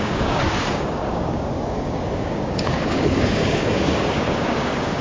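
Ocean surf breaking and foamy wash swirling around the angler's legs in the shallows, a steady rush of water, with wind buffeting the microphone. A single light click comes a little under three seconds in.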